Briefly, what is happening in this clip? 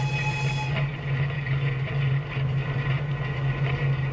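TEM2 diesel shunting locomotive's six-cylinder diesel engine running under way, a steady low drone heard from inside the cab.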